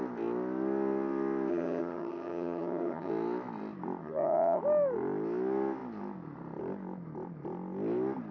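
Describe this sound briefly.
Snow bike, a 570 dirt bike on a Yeti 129 SS track kit, climbing hard.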